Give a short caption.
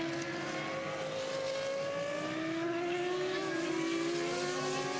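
Several Formula One cars' 3.0-litre V10 engines running at low pace behind the safety car, their overlapping pitches rising and falling with the throttle.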